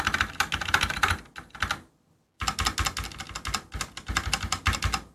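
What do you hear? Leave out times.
Typing on an Akko Neon 3061 60% mechanical keyboard with Gateron Orange tactile switches in a plastic case: runs of rapid key clicks and clacks broken by brief pauses.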